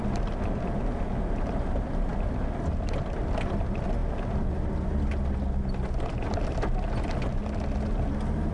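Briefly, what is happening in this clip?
Jeep Wrangler engine running steadily as it drives, with scattered clicks, knocks and rattles over the rough road.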